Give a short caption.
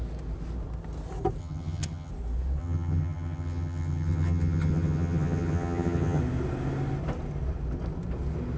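Land Rover 90's 3.5-litre Rover V8 engine heard from inside the cab while driving.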